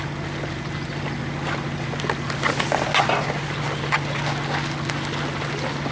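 Steady low hum of an idling boat motor, with a short run of sharp clicks and knocks, the loudest about two and a half seconds in.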